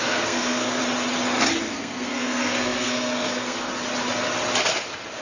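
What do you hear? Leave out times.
Roll-forming line with a flying shear running steadily, steel sheet hissing and rubbing through the rollers with a low hum.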